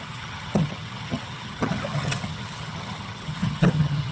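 A cardboard box being handled and lifted from the water's edge, with a few knocks and scrapes and a louder thump near the end as it is set down on the ground.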